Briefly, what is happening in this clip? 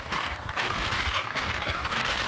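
Wind rushing over the microphone of a motorcycle at motorway speed: a steady hiss with crackling buffets, and a low rumble of engine and tyres underneath.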